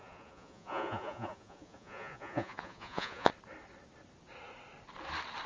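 A man's heavy, hissing breaths close to the microphone, several in and out, as he recovers from the shock of immersion in cold lake water. A few sharp clicks come about halfway through.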